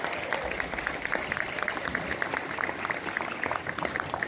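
Audience clapping, the claps thinning out near the end.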